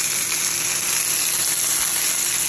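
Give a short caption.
Stuffed chicken breasts sizzling steadily as they sear in a hot frying pan, browning to a dark char.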